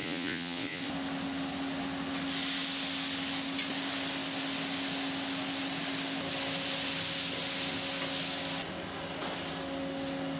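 Commercial wok station in use: a steady roar with a constant hum from the high-powered burner and kitchen extraction, under the hiss and sizzle of food and sauce frying and bubbling in a hot wok. The high sizzle drops away briefly after the first second and again near the end.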